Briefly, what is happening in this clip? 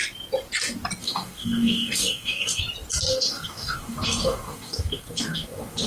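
Close-up eating sounds: chewing and many short wet mouth and finger clicks from people eating with their hands.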